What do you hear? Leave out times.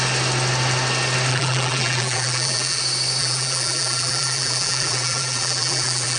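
Homemade plywood 2x72 belt grinder with a 1 hp, 220-volt motor running a red Scotch-Brite belt: a loud, steady motor hum with belt noise and rattle, which the owner puts down to the wooden frame vibrating and rattling.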